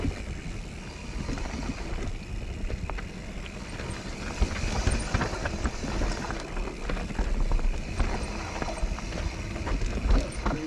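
Mountain bike riding over a rooty, rocky dirt trail: tyres rumbling and crunching, with chain and frame rattling over bumps. A short, loud pitched sound near the end bends up and down.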